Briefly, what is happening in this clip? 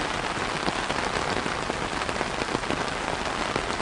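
Steady light rain falling on a clear plastic umbrella canopy: a dense, even hiss of many small drop ticks on the taut canopy.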